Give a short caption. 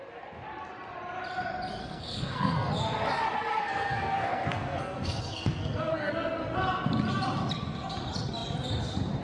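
Basketball game in a gym: the ball bouncing on the hardwood court amid players and spectators calling out, all echoing in a large hall.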